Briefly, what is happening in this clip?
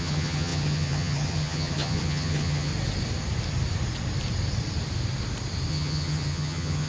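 Steady high-pitched insect chorus over a low continuous rumble.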